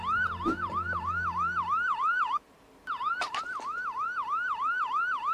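Police car siren yelping: a quick rising wail that repeats about three times a second. It cuts out for a moment a little before halfway, then picks up again.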